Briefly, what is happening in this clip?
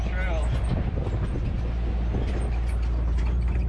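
Off-road vehicle engine running low and steady, heard inside the cabin while driving slowly over a rough dirt trail.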